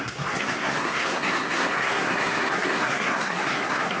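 Audience applauding: many hands clapping at once, breaking out suddenly and holding steady.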